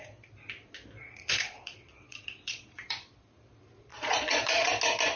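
Eggs cracked on the rim of a stainless steel bowl, with one sharp knock about one and a half seconds in and light shell clicks. From about four seconds in, a fork beats the eggs against the steel bowl in a fast, even run of about six clinking strokes a second.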